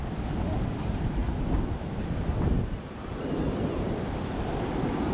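Atlantic surf breaking on the beach, with wind buffeting the microphone in a heavy low rumble; the noise eases briefly a little after halfway, then builds again.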